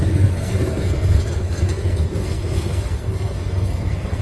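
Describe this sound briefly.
Freight train of covered grain hopper wagons rolling past on steel wheels: a steady rumble of wheels on the rails.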